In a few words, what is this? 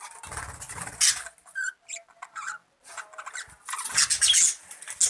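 budgerigar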